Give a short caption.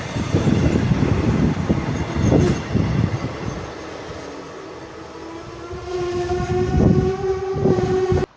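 Diesel railbus SA103-004 running through a station at speed.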